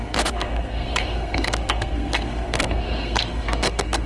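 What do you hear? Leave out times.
Socket ratchet wrench clicking in short, irregular runs as a threaded part is backed out, with a low steady hum underneath.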